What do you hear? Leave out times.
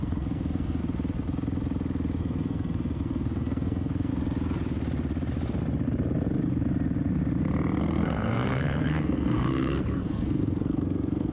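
Dirt bike engine running steadily under way.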